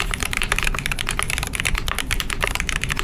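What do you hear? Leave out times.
Continuous typing on a KBD8X MKII mechanical keyboard with lubed Zealio v2 tactile switches, a full brass plate, case foam and GMK keycaps: a dense, steady stream of key clicks, with a few brief pauses.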